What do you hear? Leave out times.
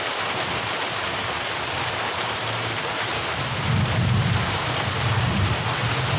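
Rain falling steadily.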